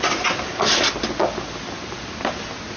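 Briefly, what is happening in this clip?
Cardboard gum carton being handled and tipped over by hand.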